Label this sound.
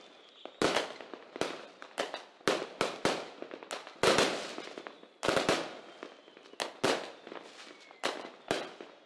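fireworks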